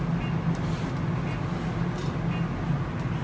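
Steady machine hum from an endovenous laser ablation unit running during the vein ablation, with faint short beeps about once a second.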